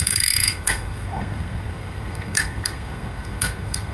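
Small sharp clicks from an antique silver-cased chronograph pocket watch being handled: a fast run of clicks right at the start, a single click just before a second in, then two pairs of clicks later on.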